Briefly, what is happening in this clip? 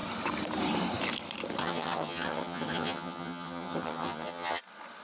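Irregular metallic clicks and clinks of hand tools, a ratchet wrench among them, as an aftermarket short hub is bolted onto a car's steering column.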